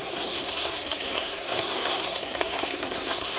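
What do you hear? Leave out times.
A dogsled running over a snowy trail behind a husky team: a steady rushing hiss of the runners on snow, with light clinking of the harness and gangline chain fittings.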